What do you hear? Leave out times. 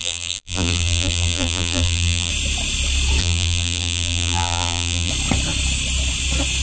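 Insects chirring steadily in a high, continuous chorus.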